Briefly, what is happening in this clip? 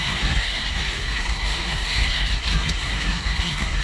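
Go-kart engine running, its pitch rising and falling as the revs change, over a strong low rumble.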